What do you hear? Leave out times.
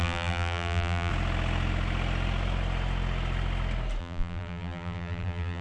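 Tractor engine running steadily as it pulls a laser land leveler across a field.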